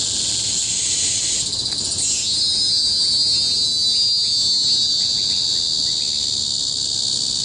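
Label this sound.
cicada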